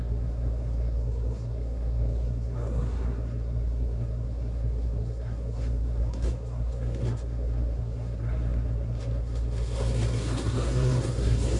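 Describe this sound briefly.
Tyco 440-X2 HO slot cars running on the track, their small electric motors whirring over a low steady hum.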